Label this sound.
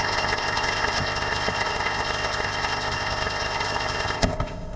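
outboard motor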